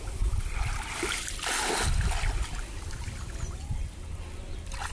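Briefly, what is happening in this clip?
Water splashing in irregular bursts, about ten in all, as a bamboo polo basket trap is pushed down into shallow river water and a hand splashes about inside it to feel for fish.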